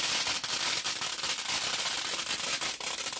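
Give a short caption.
Ground fountain firework spraying sparks: a loud, steady hissing spray full of crackles.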